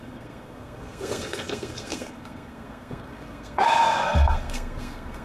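A man slurping spicy noodle-soup broth from a bowl held to his mouth: soft sipping about a second in, then a louder slurp near four seconds in.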